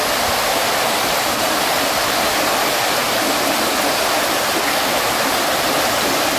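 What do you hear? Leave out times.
Water falling and splashing steadily from a fountain, an even bright hiss with little low rumble.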